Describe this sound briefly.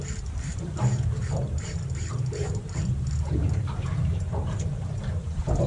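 Wind buffeting the microphone in a low, uneven rumble.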